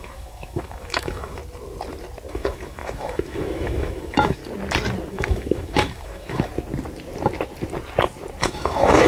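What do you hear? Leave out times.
Close-up sound of a person eating rice and curry by hand: chewing and mouth sounds with many sharp clicks.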